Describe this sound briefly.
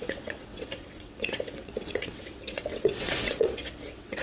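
A dog lapping from a ceramic mug: a steady run of quick, wet tongue clicks.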